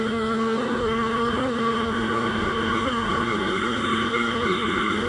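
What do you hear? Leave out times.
Ferrari 488 GT3 twin-turbo V8 racing engine heard from inside the cockpit under full throttle.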